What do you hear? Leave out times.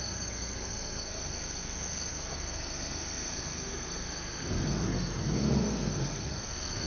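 A vehicle running, heard as a loud, steady rushing noise.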